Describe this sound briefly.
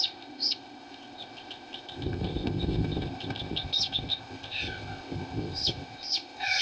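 Baby chicks peeping.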